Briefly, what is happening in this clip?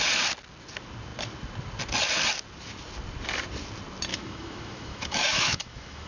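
A round chainsaw file in a filing guide rasping across the cutting teeth of a chainsaw chain during sharpening.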